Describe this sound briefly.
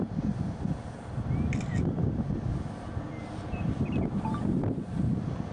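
Gusty wind buffeting the microphone outdoors.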